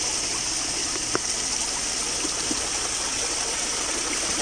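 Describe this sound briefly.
Steady rainforest ambience: an even hiss with a high-pitched insect drone over it and a few faint clicks.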